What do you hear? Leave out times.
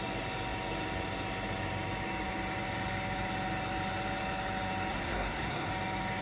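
Carpet cleaning machine running steadily, an even hum with several constant tones and no change in speed.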